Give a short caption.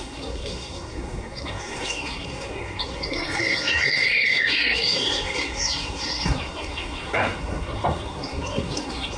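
Small birds chirping and singing in many short, scattered calls over a faint background hush.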